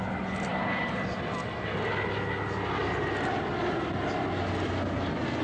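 Twin Pratt & Whitney R-1830 Twin Wasp radial engines of a PBY-5A Catalina flying past, giving a loud, steady propeller drone.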